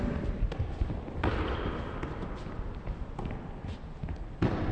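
A handful of sharp knocks at uneven intervals over a faint background hiss, the loudest about four and a half seconds in.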